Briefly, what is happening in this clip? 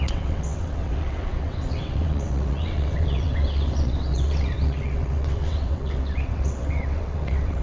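Birds chirping and singing in short, scattered calls, over a steady low rumble.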